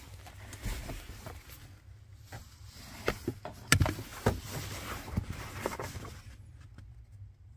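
Hands working at car interior trim, carpet and wiring: scattered knocks and clicks with rustling, the loudest knock about three and a half seconds in, over a steady low hum.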